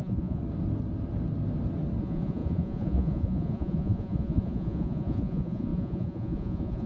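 Steady low rumble of a Boeing 737's jet engines and airframe, heard inside the passenger cabin as the airliner rolls slowly along the runway.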